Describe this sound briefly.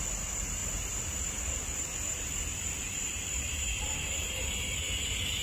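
A steady, high-pitched insect drone.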